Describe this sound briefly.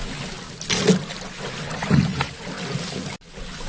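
Paddle strokes in water: the blade dips and pulls through with a splash and swirl.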